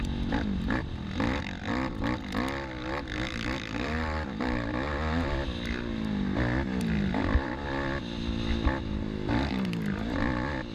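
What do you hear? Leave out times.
Racing ATV engine heard from onboard at race pace, revving hard and dropping off again and again as the rider works the throttle and gears.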